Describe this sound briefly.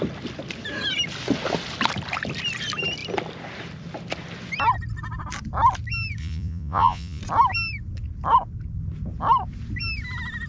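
Gulls calling over the water in short, repeated cries, many in a row. A few soft knocks come from a knife working fish on a wooden cutting board.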